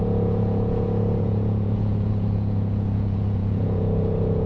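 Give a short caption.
Yamaha R7's parallel-twin engine running steadily at highway cruise.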